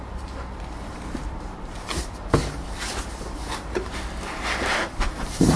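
Unpacking handling noise: a single knock about two seconds in, then rustling and a low thump near the end as parts are rummaged in a cardboard box, over a steady low hum.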